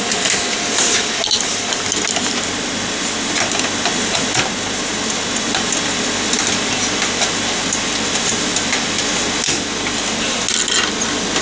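Irregular light clicks and knocks of a Galaxy GeForce 9500 GT graphics card's metal bracket and circuit board tapping against a steel computer case and its expansion slot as the card is lined up, with a few sharper clacks among them.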